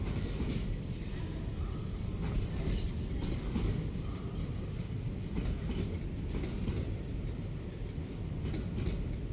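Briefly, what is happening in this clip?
Container freight wagons rolling past close by: a steady heavy rumble with a repeated clatter of wheels over rail joints.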